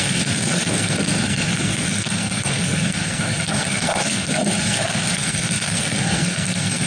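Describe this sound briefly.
Sliced red onions sizzling steadily as they fry in vegetable oil in an aluminium pot, while a wooden spatula stirs them with short scrapes against the pot now and then.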